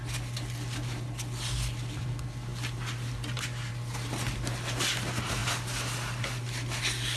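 Cloth rag rubbing and rustling in short, irregular swishes against a clamped, freshly glued wooden block and the plastic sheet beneath it, as squeezed-out wood glue is wiped away. A steady low hum sits underneath.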